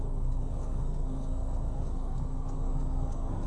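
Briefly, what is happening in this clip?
Car on the road, heard from inside through a dash cam: a steady low rumble of engine and road noise with a faint regular ticking.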